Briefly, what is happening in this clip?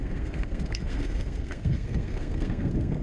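Mountain bike riding fast along a dirt trail: wind buffeting the camera microphone with a constant low rumble, over tyre noise and frequent sharp clicks and rattles from the bike jolting over bumps.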